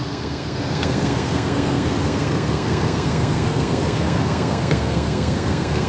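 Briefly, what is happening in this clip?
Steady rumble and rush of a car ferry under way, with its engines droning and its wake churning at the stern, mixed with wind noise on the microphone.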